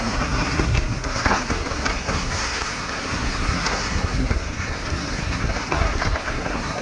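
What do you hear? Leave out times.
Mountain bike rolling fast down a rough dirt and rock trail: steady heavy rumble of the tyres on the ground, with frequent knocks and clatters as the bike hits stones, and wind buffeting the microphone.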